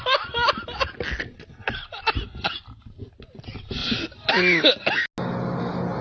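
A person's voice in many short, irregular bursts, like coughing. About five seconds in it cuts out briefly, and a steady low hum follows.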